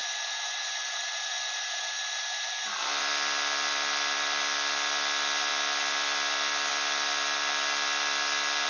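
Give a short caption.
Abrasive blast cabinet spraying a steady high hiss of air and grit against metal gun parts, the sound jumping in character at several cuts.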